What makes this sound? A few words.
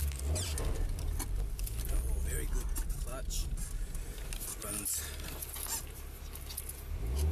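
car engine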